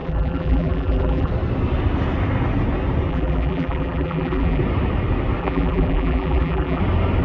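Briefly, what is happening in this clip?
A car driving at highway speed, heard from inside the cabin: a steady low rumble of tyres and wind.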